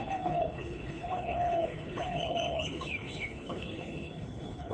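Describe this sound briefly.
Birds calling in the background.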